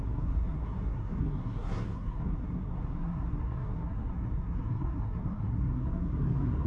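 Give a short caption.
BMW M3 F80's S55 twin-turbo straight-six with an M Performance exhaust, pulling under acceleration.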